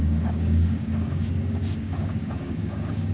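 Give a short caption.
A pen writing on lined notebook paper: faint, scattered scratching strokes as digits are written out.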